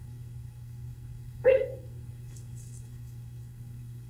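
A dog gives a single short bark about one and a half seconds in.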